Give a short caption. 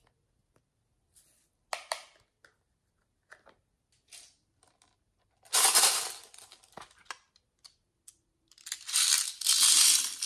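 Small plastic beads being shaken and poured out of a hinged plastic toy case, rattling loudly in several spells.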